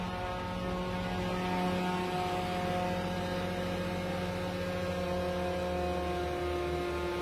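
Diesel engine of a PTO-driven drain-jetter truck running at high revs to power the high-pressure water pump, a steady even drone. Near the end its pitch steps down a little as the revs are lowered from the wireless remote.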